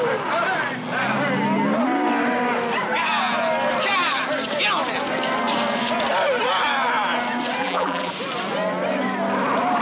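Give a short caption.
A herd of cattle being driven, many animals lowing and mooing over one another.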